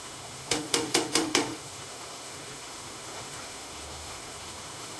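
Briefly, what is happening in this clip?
Chicken karahi gravy simmering in a nonstick karahi with a steady bubbling hiss.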